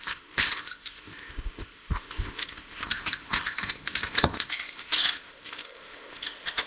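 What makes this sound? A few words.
coins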